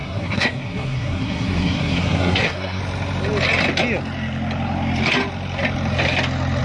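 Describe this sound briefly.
A steady low mechanical hum, like an idling engine, runs throughout under many short, irregular sharp clicks and crackles from electrofishing in a flooded, muddy rice paddy.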